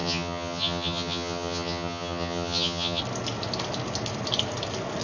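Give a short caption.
Breaded cube steak frying in hot lard in a stainless steel skillet: a steady sizzle with many small crackles and pops.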